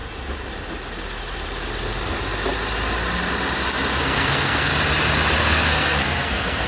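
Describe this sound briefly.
Bombardier Talent diesel railcar passing: wheel-on-rail noise over the low hum of its underfloor diesel engines.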